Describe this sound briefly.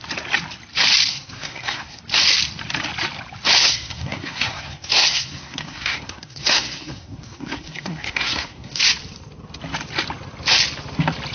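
Muddy ditch water being bailed with a plastic bucket.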